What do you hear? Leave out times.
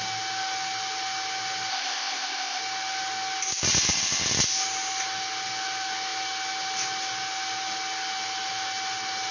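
MIG/MAG welding arc crackling steadily as a bead is run on 3.3 mm steel plate with 0.9 mm wire at about 130 A and 18.3 V, over a constant hum with a steady tone.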